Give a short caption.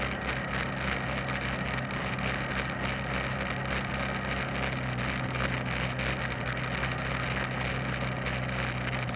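A vehicle's engine running steadily with road noise while cruising.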